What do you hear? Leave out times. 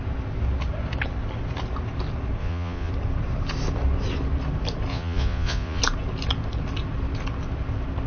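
Close-miked chewing of grilled isaw and betamax: soft wet mouth clicks and smacks scattered irregularly, over a faint steady hum.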